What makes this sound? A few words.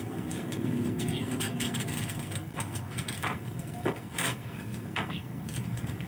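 kitchen utensils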